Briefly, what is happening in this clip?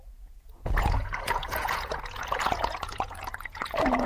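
Water heard muffled through an underwater camera's housing.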